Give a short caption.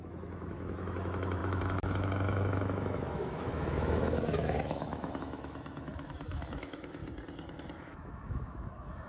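A lorry's diesel engine pulls past, rising in pitch.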